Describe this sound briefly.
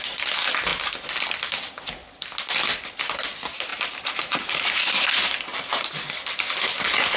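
Paper flour bag crinkling and rustling as oat flour is tipped and shaken out of it into a plastic mixing bowl.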